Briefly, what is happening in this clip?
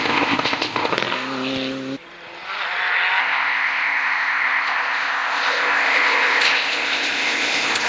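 Abarth 124 Rally car's turbocharged four-cylinder engine revving hard and changing gear as the car drives past on tarmac.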